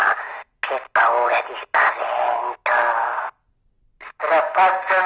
Speech > Solo speech
Topo Gigio - Peluche parlante anni '90
A classic italian vintage stuffed puppet talking pressing his left hand. Recorded in studio with a Behringer B-5 and Presonus Audiobox 22VSL
gigio, stuffed, puppet, peluche, pupazzo, topo